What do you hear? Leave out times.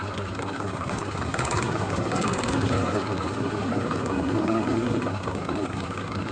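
IHC 383 tractor's three-cylinder diesel engine running steadily, heard close by the exhaust stack.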